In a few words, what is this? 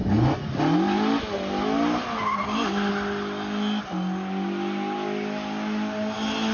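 car burnout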